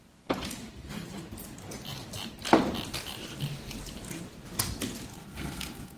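Someone working at a laptop keyboard close to the microphone: three sharp knocks, the loudest near the middle, with light clicking and rustling between them.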